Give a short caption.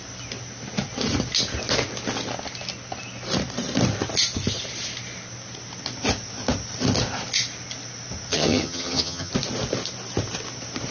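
A package being opened by hand: tearing and crinkling of packaging.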